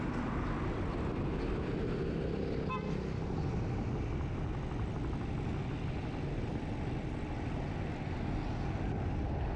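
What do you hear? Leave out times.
Wind rushing over the camera microphone of a road bike in motion, mixed with road traffic noise from passing cars and motorcycles.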